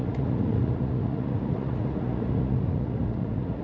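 Steady in-cabin driving noise of a SsangYong Torres SUV cruising at about 50 km/h: an even hum of tyre, road and engine noise.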